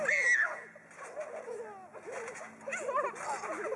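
Overlapping voices of children and a man on a trampoline: excited calls and chatter that keep going, loudest with a high call in the first half second.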